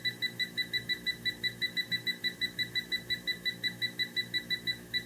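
A TLD.500 hand-held hydrogen leak detector beeping rapidly and evenly, about seven beeps a second with a brief break about five seconds in, as it picks up hydrogen from a calibrated leak of 4.8 grams per year. It is a stronger response than at the smaller leak settings.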